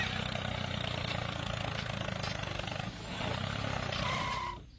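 Tractor engine running steadily, with a short steady high tone about four seconds in.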